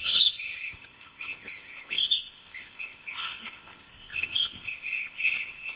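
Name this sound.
parrot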